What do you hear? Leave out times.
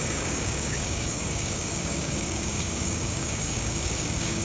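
Hens foraging, with a few short soft clucks now and then.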